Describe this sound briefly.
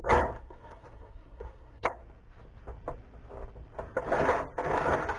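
Sheet-metal case of a home-theater sound system unit being handled and taken apart with hand tools: irregular clanks, knocks and clicks of metal, with short stretches of scraping.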